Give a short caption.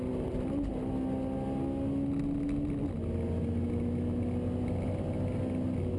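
Honda S2000's four-cylinder engine heard from inside the cabin under hard track driving.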